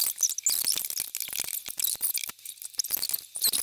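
Hands arranging a rubber-band figure on a loom: a quick, uneven run of small clicks, ticks and rustles.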